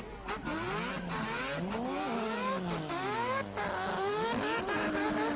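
Turbocharged Mazda 20B three-rotor rotary engine of a drift car revving hard, its note climbing steeply and dropping back again and again, about five or six times, as it is worked on the throttle through a smoky slide.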